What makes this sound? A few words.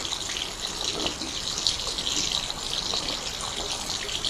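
running water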